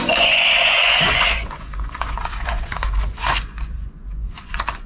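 Plastic clicks and rattles of a toy pistol being handled, with a steady high buzzing tone under the clicks that stops about one and a half seconds in. After that, only scattered fainter clicks remain.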